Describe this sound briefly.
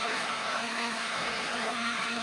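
Claas Jaguar 970 forage harvester chopping grass at work, with a John Deere tractor running alongside: a steady mechanical whine with many overtones over the engine noise.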